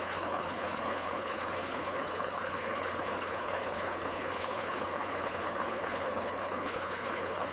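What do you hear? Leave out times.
DD51 diesel-hydraulic locomotive idling at a standstill: a steady engine drone over a low hum.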